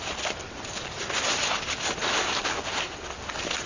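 Fabric rustling as the bunched mesh bug net is handled and pushed into its small stuff sack, with a single sharp click about half a second in.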